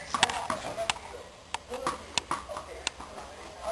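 Sharp, irregular clicks and taps as a Belgian Shepherd puppy's claws and its ball hit a hard tiled floor while it scrambles about playing.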